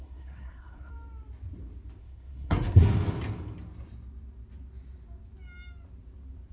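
Calico cat meowing twice: a long meow that rises and falls about half a second in, and a shorter, falling one near the end. Between them, about two and a half seconds in, comes a loud thump with a rustle that fades over a second, the loudest sound.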